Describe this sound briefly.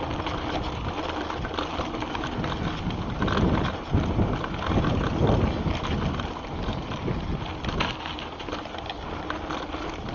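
Mountain bike riding fast down a rough gravel trail: tyres rolling over loose stones, with frequent rattles and knocks from the bike over bumps, under steady wind noise on the microphone.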